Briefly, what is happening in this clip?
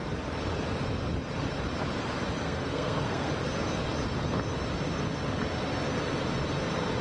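Steady drone of boat engines running at speed, mixed with rushing wind and water.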